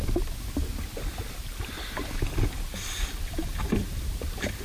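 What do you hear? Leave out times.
Wind rumbling on the microphone and small waves lapping against the hull of an anchored Yamaha WaveRunner jet ski. A few light knocks come through.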